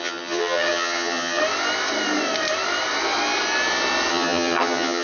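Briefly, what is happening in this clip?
Starter-generator for a Briggs & Stratton cast-iron engine, run as a motor straight off a 12-volt car battery: a few sharp clicks as the jumper lead makes contact.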